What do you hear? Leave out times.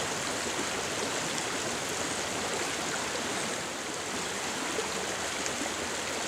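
Steady rush of flowing creek water.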